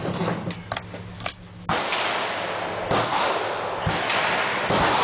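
Light metallic clicks of cartridges and a revolver cylinder being handled, then from about two seconds in a steady rushing noise broken by several sharp gunshots.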